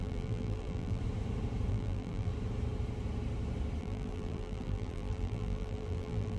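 Steady low rumble of a motor vehicle running, with a faint steady hum above it and no change in pitch or loudness.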